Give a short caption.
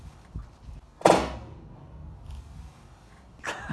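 Heavy hammer blows on a rotten wooden fascia board, knocking it loose.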